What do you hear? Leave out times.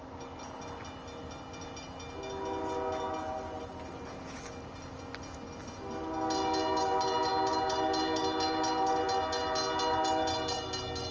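An approaching diesel locomotive's air horn sounds several blasts for a grade crossing, mostly long with one short, each a chord of several notes.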